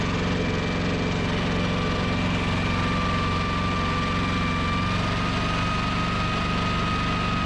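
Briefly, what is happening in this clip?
Small Kubota compact tractor's diesel engine running steadily under way on the road.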